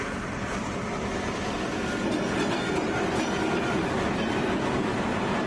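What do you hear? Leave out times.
Two diesel locomotives and a power van passing on the rails, engines running under the rumble of wheels on track.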